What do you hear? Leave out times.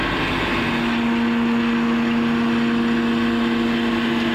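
Automatic wood lathe turning chair legs: the spinning spindle and travelling cutter head shaving the wood give a loud, steady machine noise, with motor whines that hold and shift in pitch.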